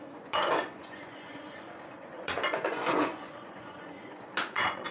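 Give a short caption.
Dishes clattering as they are washed by hand.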